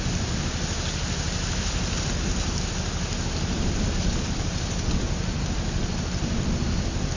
stromboli, ginostra, solar power station - autunm evening
autunm evening, ginostra, stromboli. hum of a solar power station, wind.